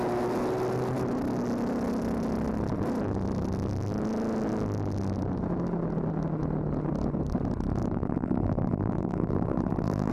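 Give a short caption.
KTM 1290 Super Duke R's V-twin engine running on track, heard from the bike. Its revs climb and fall over and over, with several quick pitch swings as it accelerates out of corners and slows into them.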